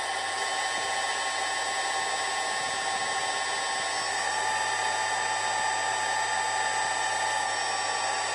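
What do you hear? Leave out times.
Spindle motor running on an HY variable frequency drive, with a steady whine over a fan-like hiss.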